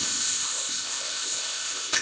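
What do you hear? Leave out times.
Poori deep-frying in hot oil in a steel kadai.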